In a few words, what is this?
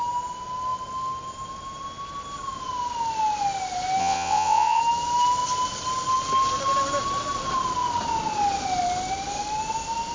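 siren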